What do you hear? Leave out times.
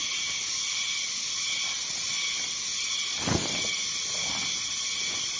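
Steady high-pitched drone of a chorus of forest insects.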